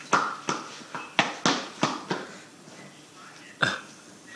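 A toddler's steps in oversized adult running shoes on a tile floor: a quick run of about seven knocks over two seconds, then two more near the end.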